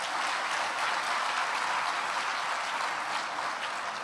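An audience applauding, steady and fairly faint.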